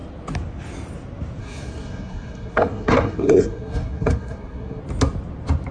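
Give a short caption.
Scattered light clicks and knocks of something being handled.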